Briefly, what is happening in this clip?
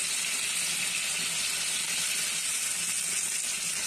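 Onions, tomatoes, cashews and whole spices frying in hot oil in a steel pan: a steady, watery sizzle as the fresh tomatoes cook down.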